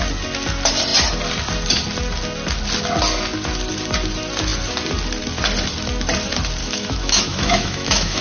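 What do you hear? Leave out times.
Fried rice with egg and sausage sizzling in a hot oiled wok while it is stir-fried, tossed and turned with a metal spatula. The spatula scrapes and clicks against the pan at irregular moments over the steady sizzle.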